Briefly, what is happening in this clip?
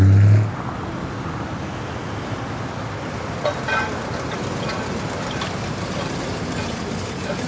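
Classic Mopar V8 cars rolling slowly past one after another, their exhausts running at low revs.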